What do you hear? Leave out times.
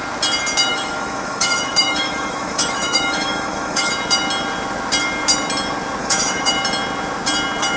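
Classic warning bell of a Czech VÚD level-crossing signal ringing in a steady, evenly repeated series of strikes. Its ringing overtones carry between the strikes. The crossing warning is active for an oncoming train.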